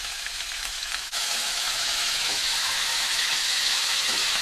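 Shredded cabbage, capsicum and onion sizzling in hot oil in a kadai, stirred with a spatula, with small ticks and spatters in the hiss. The sizzle gets suddenly louder about a second in and then holds steady.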